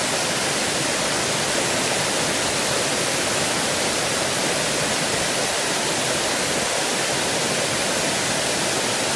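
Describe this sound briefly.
Waterfall: falling water making a loud, steady, unbroken rush.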